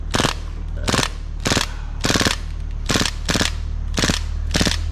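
Airsoft gun firing eight short full-auto bursts, one about every two-thirds of a second, each a quick rattle of several shots.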